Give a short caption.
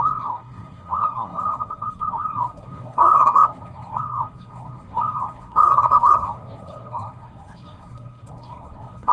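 Local zebra doves (perkutut) cooing in overlapping, repeated phrases.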